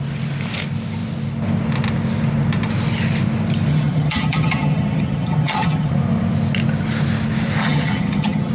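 Fingers working the wires and push-on connectors loose from the burnt-out power switch inside an opened welding machine: rustling and scraping, with two sharp clicks about halfway through. A steady low hum sits underneath.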